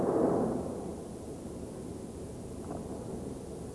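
Gusting hurricane wind and heavy rain: a loud rush of wind in the first second, then a softer, steady noise of wind and rain.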